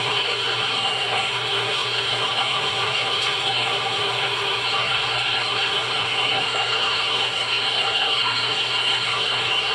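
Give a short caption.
A motor-driven machine running steadily: a constant mechanical drone with a high whine on top.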